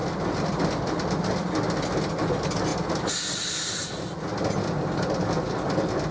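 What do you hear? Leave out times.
NZR Tr-class diesel shunting locomotive Tr 81 running under power, heard from inside the cab, with wheels clicking over the rail joints.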